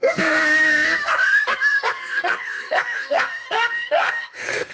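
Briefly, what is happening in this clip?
People laughing.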